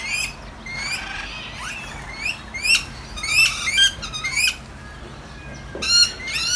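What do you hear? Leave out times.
Several rainbow lorikeets calling in short, shrill screeches, repeated in quick runs and overlapping.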